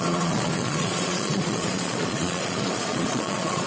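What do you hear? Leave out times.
A river longboat's engine running steadily at cruising speed, with the rushing hiss of wind and water as the boat moves.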